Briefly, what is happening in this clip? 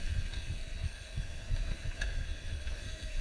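Wind buffeting the microphone in a continuous uneven rumble during a fast mountain bike descent, with scattered clicks and rattles from the bike jolting over a rough dirt trail.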